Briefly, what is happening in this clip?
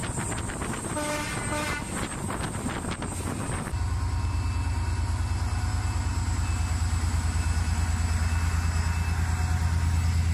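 Rapid wheel clicking of a moving train heard from on board.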